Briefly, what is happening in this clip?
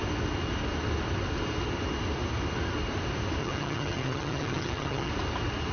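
Steady in-flight flight-deck noise of a Boeing 747-400 on approach: a dense, even rumble of airflow and engines, with a faint steady high tone and a few light clicks.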